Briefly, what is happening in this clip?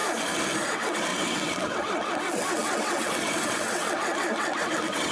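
An engine frozen at about minus 30 °C, its mineral oil as thick as honey, being cranked over steadily by the starter without catching.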